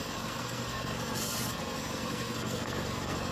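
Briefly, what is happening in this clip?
Belt sander running steadily with a constant motor hum.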